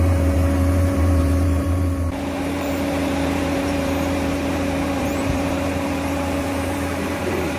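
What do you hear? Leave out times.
Steady low machine hum, like an engine running at constant speed, holding the same pitch throughout.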